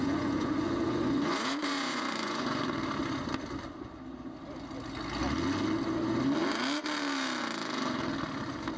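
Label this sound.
car exhaust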